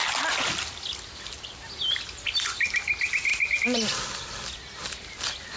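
Rustling and splashing of gloved hands pulling water celery out of a shallow muddy ditch, with a bird's quick trill of about nine notes in the middle.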